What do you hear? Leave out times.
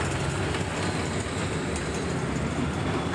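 John Deere farm tractor engine working hard under load as it drags a weight-transfer pulling sled.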